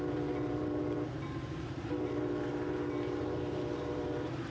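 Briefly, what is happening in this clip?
ACE commuter train: low rumble of the rail cars rolling past close by.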